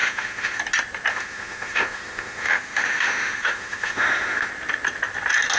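Irregular metallic clicks and taps of a spanner working the nuts on a motorcycle's head steady, a few to a second, over a faint steady high whine.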